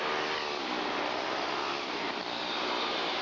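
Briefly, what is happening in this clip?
Several quarter midget race cars' small single-cylinder engines running hard in a pack, their pitch rising and falling over and over as they lap the oval.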